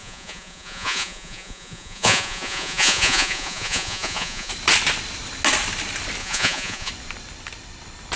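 Dry sticks and leaf litter cracking and crunching as they are handled, with about five sharp cracks among lighter crackling.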